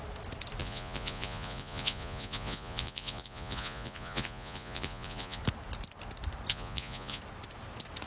Soundscapes > Nature
Ice melting, a dripping icicle, a snowy crunch